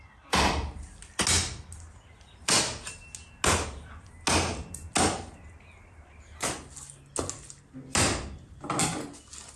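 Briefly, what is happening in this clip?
Hatchet chopping through beef leg meat and bone on a wooden stump block.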